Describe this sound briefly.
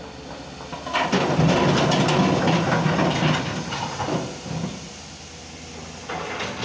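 A Volvo crawler excavator's diesel engine runs steadily.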